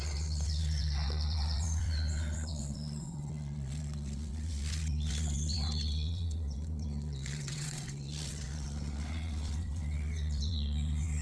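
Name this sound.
bird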